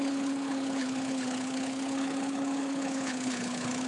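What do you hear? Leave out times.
Trailer-mounted Votex leaf vacuum running: its petrol engine holds a steady, high speed over the rush of air through the fan and hose, the engine pitch dipping briefly several times.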